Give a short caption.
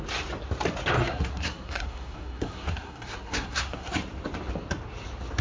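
Scuffing footsteps and light taps of a football being dribbled on paving slabs, a run of scattered short knocks over a low steady rumble.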